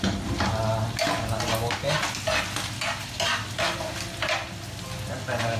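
Diced pork sizzling in hot oil in a black wok as it browns, stirred with a metal spoon that scrapes the pan in irregular strokes about once a second.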